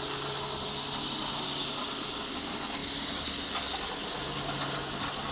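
Starq W8 2800 W electric high-pressure washer running, its water jet hissing steadily as it cuts through a cardboard box. The motor's low hum drops away for a couple of seconds mid-way.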